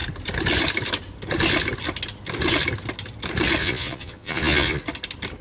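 Pit bike engine being kick-started over and over, about six kicks roughly a second apart, each turning the engine over briefly without it catching.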